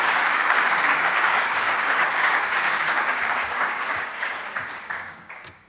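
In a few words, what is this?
applause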